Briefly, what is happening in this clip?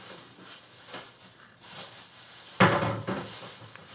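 Young infant making scattered short vocal sounds.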